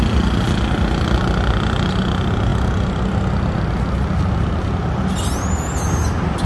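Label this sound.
road traffic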